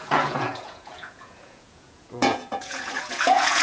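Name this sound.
pouring water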